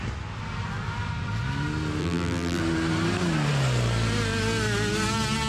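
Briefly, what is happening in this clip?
Mini ATV engine running hard on a dirt trail, its pitch rising and falling with the throttle.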